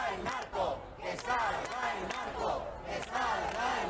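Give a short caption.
A large crowd of protesters shouting together, loud, with many voices overlapping throughout.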